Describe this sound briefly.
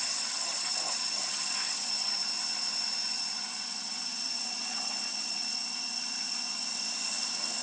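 Pressure washer running steadily, with a high motor whine over the hiss of its spray blasting the car's engine bay.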